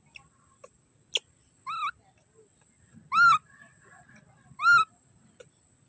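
Baby macaque giving three short, whistle-like coos, each rising then falling in pitch, the middle one the loudest. A single sharp click comes just before the first coo.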